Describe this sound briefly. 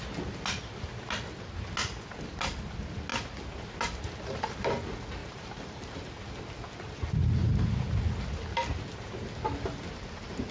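Machete blade striking green bamboo poles.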